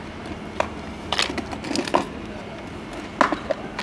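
A cat eating dry kibble from a plastic tub: a few sharp, separate crunches and clicks, the loudest about three and a half seconds in.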